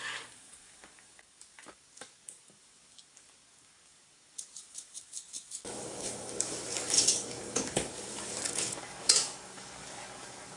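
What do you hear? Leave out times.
A metal spatula scrapes and clacks against a frying pan as battered shrimp are tossed in a sizzling sauce. Later comes a steady hiss of a pot of water boiling with noodles in it.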